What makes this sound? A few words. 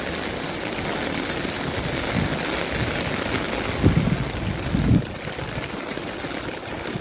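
rain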